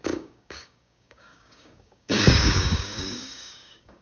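A woman's breath blown hard into the phone's microphone: a sudden loud rush of air about two seconds in that fades away over about a second and a half. Two short vocal sounds come just before it.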